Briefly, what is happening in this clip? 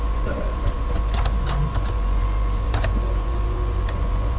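Computer keyboard being typed on in short, irregular runs of key clicks over a steady background hum.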